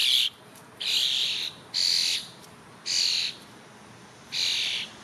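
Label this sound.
bird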